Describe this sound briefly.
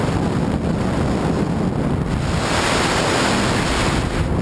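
Sea-Doo personal watercraft running across open water.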